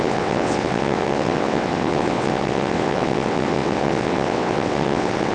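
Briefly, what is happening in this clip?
A steady, even rushing noise with no rhythm.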